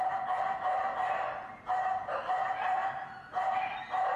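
Small dog barking over and over while running, a string of drawn-out barks at roughly one or two a second.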